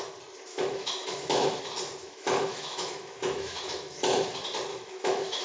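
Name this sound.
knocking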